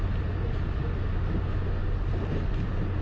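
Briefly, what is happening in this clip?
Commuter rail passenger coach running at speed, heard from inside: a steady low rumble of the train on the track.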